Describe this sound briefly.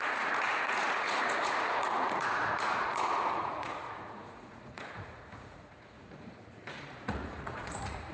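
Celluloid or plastic table tennis ball clicking off paddles and the table in rallies, with many short, sharp, irregular knocks.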